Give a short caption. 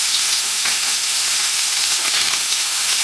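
Bison tomahawk ribeye steak sizzling on a hot cast iron grill as butter and meat juices are spooned over it: a steady hiss with small crackles and spits.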